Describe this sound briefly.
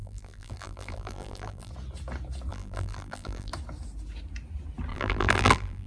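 Light clicks and clinks of small metal parts being handled on an engine: the cylinder-head nuts being run down on their studs by hand.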